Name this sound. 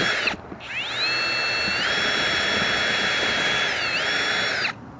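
drill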